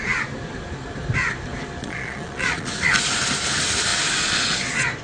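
Crows cawing repeatedly, short falling calls about every half second to second. About two and a half seconds in, a steady rasping mechanical noise from the plastic toy-car gearbox runs for nearly two seconds and is the loudest sound.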